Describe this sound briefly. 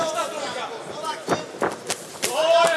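Shouting voices in the boxing arena with the sharp smacks of gloved punches landing, several quick impacts scattered through.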